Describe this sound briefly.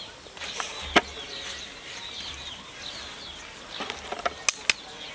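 Small birds chirping repeatedly in the background, with a few sharp clicks of a metal spoon tapping.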